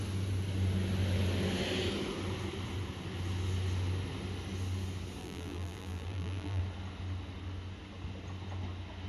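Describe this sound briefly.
Transport for Wales Class 175 diesel multiple unit running along the platform and past.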